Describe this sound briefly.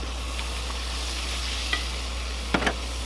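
Food frying in oil in a skillet on a propane camp stove, a steady sizzle.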